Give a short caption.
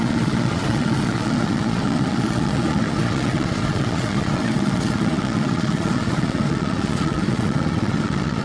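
A small engine running steadily at an even speed, a low constant hum, with faint voices in the background.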